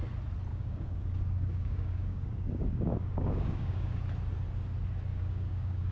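Wind rumbling steadily on the microphone beside open water. Near the end it cuts abruptly to a steady whistle tone from a steam clock's steam whistle.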